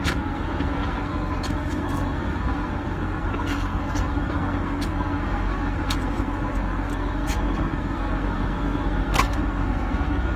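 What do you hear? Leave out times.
Steady low hum of a running car heard from inside its cabin, with occasional short clicks of a plastic fork against a styrofoam takeout box.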